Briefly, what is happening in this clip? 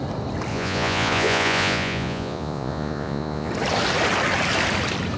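Small harbour waves lapping gently.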